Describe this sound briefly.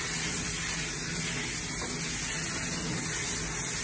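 Handheld shower sprayer spraying water onto a wet pug, a steady hiss.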